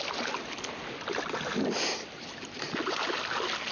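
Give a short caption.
A hooked sheepshead thrashing and splashing at the surface beside a kayak as it is drawn toward the landing net, mixed with short sharp clicks and knocks from the fishing reel and tackle being handled.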